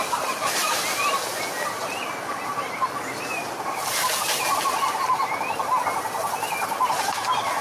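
A chorus of frogs calling: many short croaking notes overlapping, joined about halfway through by a fast, evenly pulsed rattling trill. Short rising chirps sound higher up, and two brief rushes of noise come about a second in and again around four seconds.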